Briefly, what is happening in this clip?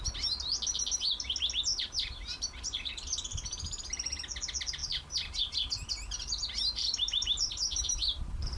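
Canary singing.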